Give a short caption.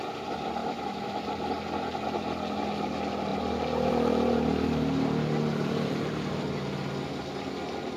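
Steady hiss of a homemade blowerless used-oil stove burning under a wok, with chicken pieces sizzling in hot oil.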